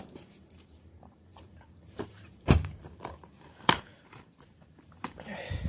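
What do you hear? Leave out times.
Plastic DVD cases being handled on a bed sheet: scattered sharp clicks and taps with soft rustling. The loudest knock.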